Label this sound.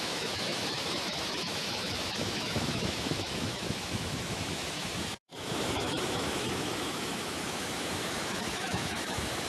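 waterfall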